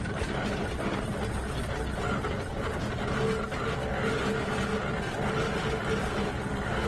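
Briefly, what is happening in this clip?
Shay geared steam locomotive SL-31's bevel gears and wheels running on the truck at close range: a steady, rapid mechanical clatter of gear teeth meshing along with wheels on the rails.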